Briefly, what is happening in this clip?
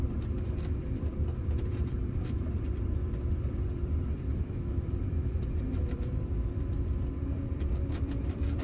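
Prinoth Bison snowcat's diesel engine running steadily under load, heard from inside the cab, with a deep rumble as the machine pushes snow with its front blade.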